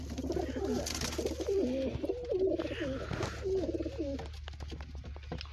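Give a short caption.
Domestic pigeons cooing, broken by loud flurries of wing-flapping and scuffling as they fight.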